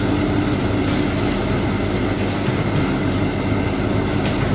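Steady low room hum, with a couple of faint taps of chalk on a blackboard as writing goes on.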